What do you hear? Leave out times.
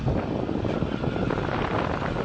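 Hero Splendor Plus motorcycle's 97cc air-cooled single-cylinder four-stroke engine running steadily as the bike is ridden, heard from the pillion seat.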